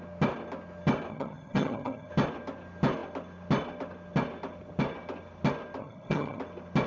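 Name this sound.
pile driver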